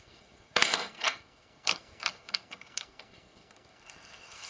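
Metal needles of a hand-operated knitting machine clicking and clattering as they are worked by hand: a quick cluster of sharp clicks about a second in, then scattered lighter clicks, and a rising rustle near the end.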